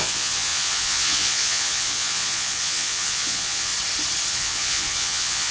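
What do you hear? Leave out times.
Chopped tomatoes sizzling with a steady hiss in hot oil in a wok, as their juice hits the oil just after they go in with sautéed shallots and garlic. A spatula stirs them.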